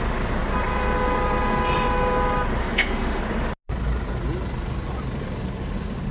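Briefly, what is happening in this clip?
Road and engine noise heard from inside a car crawling through dense city traffic.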